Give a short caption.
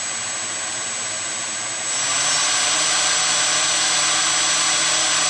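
Brushless motor and propeller on a thrust stand running an automated throttle step test.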